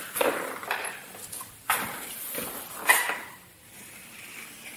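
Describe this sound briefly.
Chalk on a blackboard: a series of short taps and knocks with a few brief scratchy strokes as lines and marks are drawn.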